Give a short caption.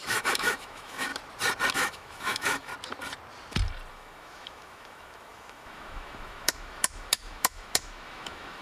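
Moss and bark rustling as they are handled and spread.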